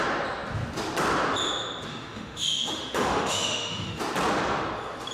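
Squash rally: sharp cracks of the ball off rackets and court walls about once a second, with rubber-soled shoes squeaking on the wooden court floor in short high squeals between shots.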